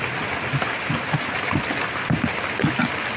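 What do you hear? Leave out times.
Loose soil being scraped and scooped out of a hole by hand.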